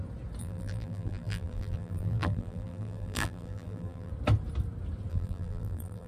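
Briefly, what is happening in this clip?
Light rattling and clicking from things being handled.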